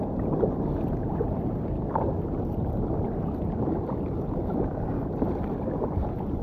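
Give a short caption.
Paddle strokes and sea water splashing and lapping against a sit-on-top kayak's hull in choppy water, with a few sharper splashes and a steady low rumble underneath.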